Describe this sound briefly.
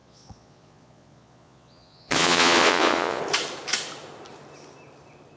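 Three shots from a Kel-Tec KSG 12-gauge pump-action shotgun.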